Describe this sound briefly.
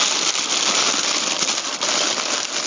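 A plastic bag of mushrooms crinkling as it is handled, over a kitchen tap running into a stainless steel sink.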